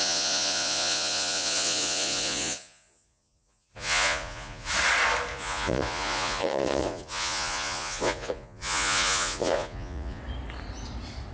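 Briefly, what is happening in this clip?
A hand-held pneumatic air tool running in long, steady bursts against a steel compactor blade, with hard cut-offs between bursts.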